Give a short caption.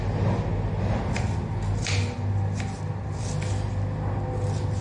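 Kitchen knife chopping an onion on a plastic cutting board: scattered single cuts.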